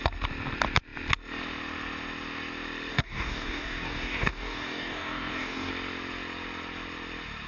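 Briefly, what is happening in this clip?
Suzuki DR-Z dual-sport motorcycle's single-cylinder four-stroke engine under way.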